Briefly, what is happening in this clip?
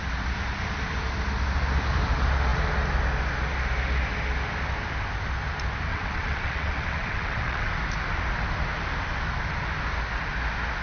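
Steady outdoor background noise: a low rumble under an even hiss, with a couple of faint clicks.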